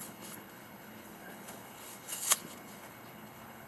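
A single short, sharp snick about two and a half seconds in: a folding knife's plain-edge blade slicing through paracord in one clean pass.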